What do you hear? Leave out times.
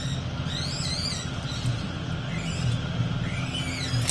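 Repeated high, squeaky animal chirps that slide up and down in pitch.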